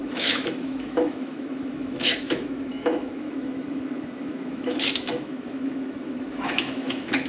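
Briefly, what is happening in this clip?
Irregular short rasping and creaking strokes from hand work on the battery's cable connections, some in quick runs, over a steady low hum.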